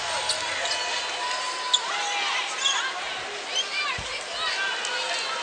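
Basketball arena crowd murmur with sneakers squeaking on the hardwood court and a single low thud about four seconds in.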